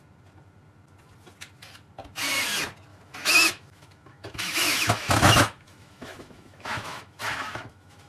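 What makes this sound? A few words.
drill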